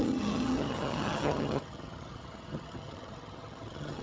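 Dirt bike engine revving up and pulling away, its pitch rising. About two seconds in the sound drops abruptly to a quieter, lower running. Near the end the engine revs up again.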